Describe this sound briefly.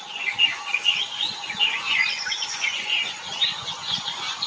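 Many birds chirping and calling at once: a dense, continuous chatter of short, high calls.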